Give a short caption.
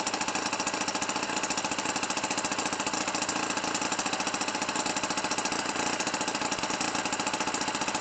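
Enya 90-4C single-cylinder four-stroke glow engine running with no muffler and turning an APC 14x8 propeller. It holds a steady lower speed for about the first two-thirds.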